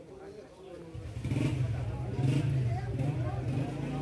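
Motor vehicle engine running close by, growing louder about a second in and then holding steady, over people's voices in a busy street.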